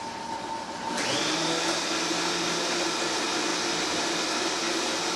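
Countertop blender running, puréeing watermelon chunks with lime juice and a little sparkling water. About a second in the whir jumps to a higher pitch and gets louder, then holds steady.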